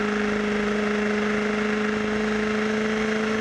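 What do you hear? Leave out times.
HPI Baja 5B SS buggy's small petrol two-stroke engine running at a steady, held throttle.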